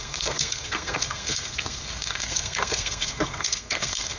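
A handful of sharp, scattered metal clicks and taps as pliers work a cotter pin out of the clutch bolt on a mini bike, with quiet in between.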